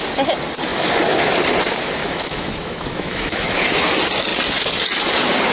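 Waves washing over a pebble beach, with scattered sharp clicks of pebbles knocking together and a louder swell of wash about five seconds in.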